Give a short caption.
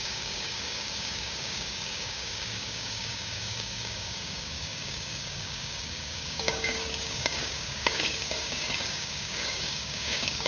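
Food frying in curry in a large metal pot, with a steady sizzling hiss.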